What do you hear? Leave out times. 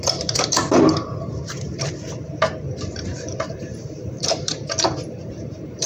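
Scattered metal clicks and clinks as a driveshaft universal-joint yoke and its cross are handled.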